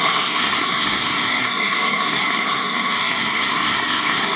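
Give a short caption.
Nitrogen gas blowing through the AC outdoor unit's copper refrigerant pipes to flush out a blockage.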